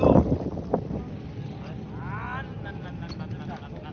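Indistinct voices of people talking over the low, steady rumble of quad bikes (ATVs) idling, with one loud voice near the start.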